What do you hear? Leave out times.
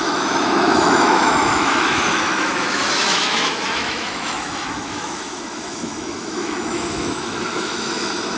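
Turbine engine of a radio-controlled model jet running at low power while it taxis, heard from a camera inside the model's cockpit. A high whine rises and falls with the throttle over a steady rush, and it swells louder a few times.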